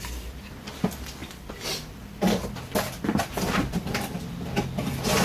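Cardboard packing being pulled out of a cardboard box: a run of light scrapes, knocks and rustles starting about two seconds in.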